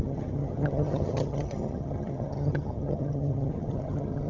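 Steady low hum of a bass boat's bow-mounted electric trolling motor under wind rumbling on the microphone, with a few faint clicks about a second in.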